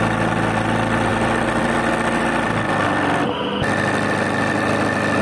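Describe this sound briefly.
A steady mechanical hum made of several steady tones over a noisy background.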